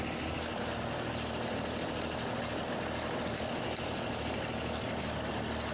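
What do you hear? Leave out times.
Ford Dexter tractor's engine running steadily under load while it drives and tows a Massey Ferguson 15 small square baler picking up hay, with the baler's mechanism rattling along beneath the engine.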